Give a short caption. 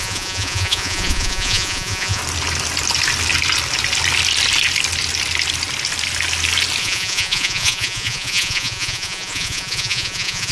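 Nargisi kofta, a mutton-keema-coated egg, deep-frying in hot oil in an aluminium kadai.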